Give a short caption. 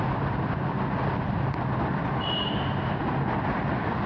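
Steady road and engine noise of a car driving through a road tunnel, heard from inside the car, with a heavy low rumble.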